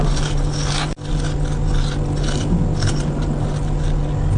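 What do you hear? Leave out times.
Deep-fried garlic slivers being crushed and rubbed between fingers in a glass bowl: irregular dry crackling and scratching.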